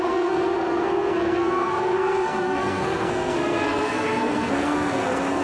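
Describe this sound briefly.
Several modlite race cars running laps on a dirt oval. Their engines are held at high revs, and their pitches overlap and drift up and down as the cars pass.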